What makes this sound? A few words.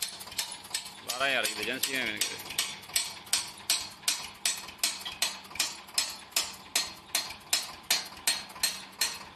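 hammer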